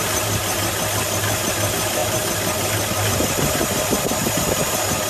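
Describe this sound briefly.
Electric drill driving a honey extractor's spinning basket of frames.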